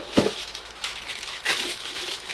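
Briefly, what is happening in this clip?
Clear plastic packaging bag crinkling and cardboard box rustling in irregular bouts as a wrapped part is lifted out and handled.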